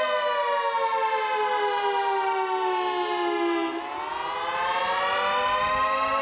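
Federal Signal 3T22 three-tone rotating siren sounding the attack (wail) signal. Its chord of several tones falls in pitch for about four seconds, then rises again.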